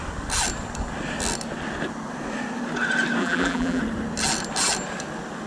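Spinning fishing reel being worked during the fight with a big black drum, giving several short sharp scrapes or clicks, over a steady rumble of road traffic.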